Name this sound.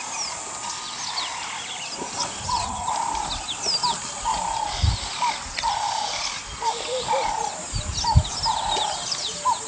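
bird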